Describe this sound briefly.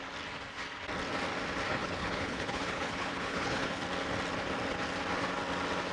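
Massey Ferguson 1200 articulated tractor's six-cylinder diesel engine running steadily under load as it pulls a chisel plough.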